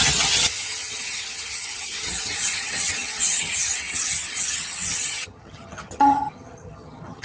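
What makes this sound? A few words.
steam cleaner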